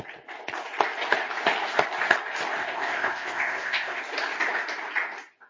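Audience applauding, a dense patter of clapping with a few louder single claps near the start, cutting off abruptly about five seconds in.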